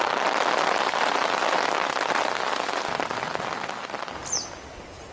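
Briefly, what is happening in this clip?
Heavy rain falling steadily.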